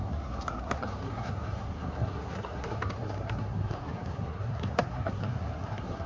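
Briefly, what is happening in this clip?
Model railway train running on its track: the locomotive's electric motor gives a steady hum while the wheels tick irregularly over the rails.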